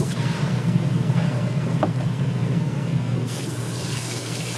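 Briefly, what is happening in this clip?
Water trickling and pouring steadily over a constant low hum, with a few faint clinks.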